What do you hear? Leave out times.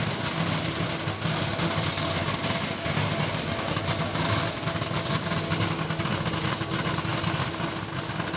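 A plastic-flake colour sorting machine running, with shredded plastic flakes pouring down its vibrating feeder chute in a steady, dense rattling hiss over a faint machine hum.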